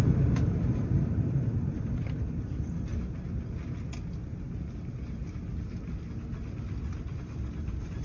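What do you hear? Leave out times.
Airliner cabin noise during the landing rollout.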